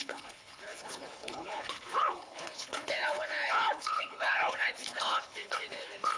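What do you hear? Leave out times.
Pickleball play: sharp pops of paddles hitting the hollow plastic ball and the ball bouncing on the hard court, irregular and repeated throughout, with voices in the background.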